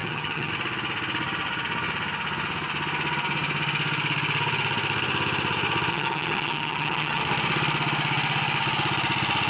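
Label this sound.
walk-behind tractor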